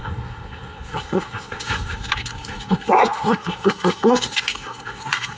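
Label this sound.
dog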